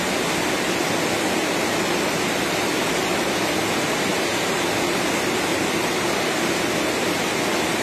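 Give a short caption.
Steady, even rush of falling rain.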